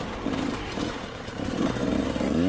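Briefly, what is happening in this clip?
KTM dirt bike's engine heard close up from the bike itself, revving up and down through the throttle.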